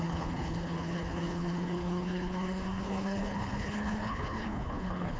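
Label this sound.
race car engine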